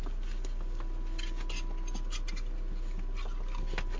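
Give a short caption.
Steady low rumble inside a car, with scattered light clicks and taps as a puppy moves about on the seat and a tin can and plastic water bowl are handled.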